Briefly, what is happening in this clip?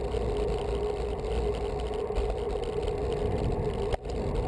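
Wind rushing over the microphone of a camera riding on a road bike: a steady rumble with a constant hum, dipping briefly a few times.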